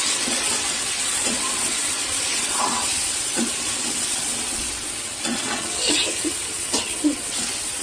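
Pasta sizzling as it fries in a steel kadhai, with a spatula scraping and clinking against the pan as it is stirred. The sizzle is steady, and the scrapes come several times, mostly in the second half.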